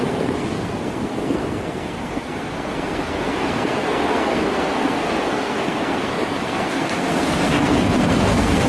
Ocean, Gran Canaria, Tasarte Beach
Taken at Tasarte Beach, a quite wild place in the south-west of Gran Canaria. An interesting sound, as the sound of the waves creates a kind of short echo or reverberation on the opposite cliff.
Atlantic, Beach, Gran-Canaria, Ocean, Sea, shore, Spain, surf, Tasarte-Beach, waves